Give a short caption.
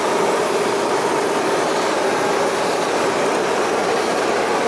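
Harley-Davidson 1340 Evolution V-twin engine running, heard close up as a steady, even noise with no clear beat.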